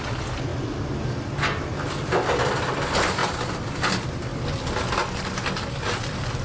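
Crisp-fried chicken pieces tipped from a wire fry basket into a perforated stainless-steel tray, giving a series of crunchy knocks and rattles over a steady kitchen background.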